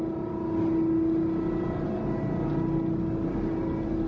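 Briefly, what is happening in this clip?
IMABE MP100 non-ferrous hydraulic baler running, its electric-motor hydraulic power unit giving a steady, even whine with overtones.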